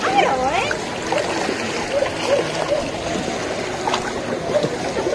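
Steady sound of moving water, with faint short chirps and a few soft clicks scattered through it.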